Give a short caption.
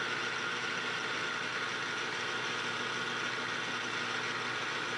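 Metal lathe running at a steady speed, its motor and gear train giving an even hum made of several fixed tones, while a narrow tool cuts into the small spinning workpiece.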